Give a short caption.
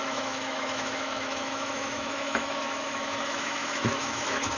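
A few clicks.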